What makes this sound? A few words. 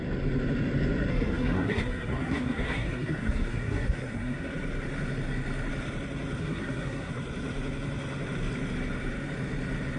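outboard motor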